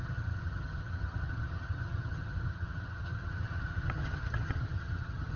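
Side-by-side UTV engine idling steadily: a low rumble with a thin steady whine above it. A few faint light clicks come about four seconds in.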